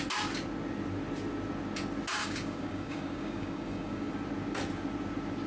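Three short scratchy scrapes of a palette knife working thick oil paint, about two seconds apart, over a steady low hum.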